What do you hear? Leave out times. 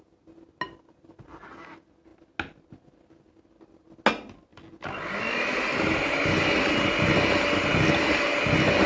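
A few light knocks against a glass mixing bowl.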